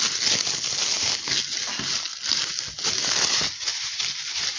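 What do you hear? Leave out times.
Clear plastic wrapping around a block of upholstery foam crinkling and rustling as it is handled, a continuous irregular crackle.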